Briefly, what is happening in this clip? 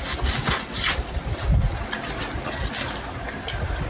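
Eating sounds: wet chewing and mouth noises with scattered small clicks.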